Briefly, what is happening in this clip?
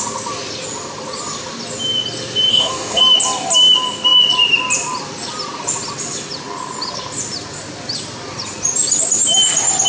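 Birds calling outdoors.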